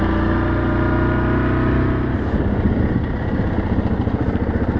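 Yamaha Grizzly 700 ATV's single-cylinder four-stroke engine running as it rides along. Its note climbs gently for the first couple of seconds, then drops to a lower, pulsing beat.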